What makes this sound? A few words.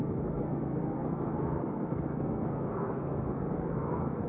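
motorcycle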